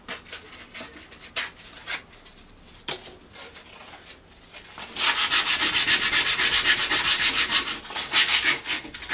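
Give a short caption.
Hand sanding of a metal bicycle frame tube with abrasive paper: rapid back-and-forth rubbing strokes scouring old paint off toward bare metal. A few light handling knocks come first.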